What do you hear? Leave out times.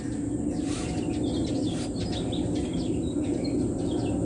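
Outdoor ambience: a steady low rumble with faint bird chirps and scattered soft clicks.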